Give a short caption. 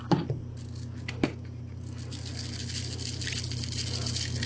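Spices being shaken from a shaker bottle into a plastic bowl of flour.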